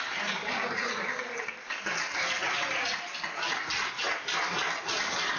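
Audience applauding, a dense patter of many hands clapping that thickens about two seconds in, with crowd voices underneath at the start.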